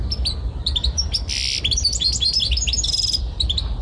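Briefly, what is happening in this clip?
Caged wild-caught European goldfinch singing.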